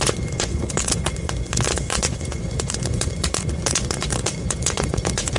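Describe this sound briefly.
Wood campfire crackling, with frequent sharp pops and snaps.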